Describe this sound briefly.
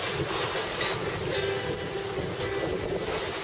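Sea wind buffeting the microphone over waves breaking on the shore, a steady rushing noise. A few faint plucked string notes sound in between.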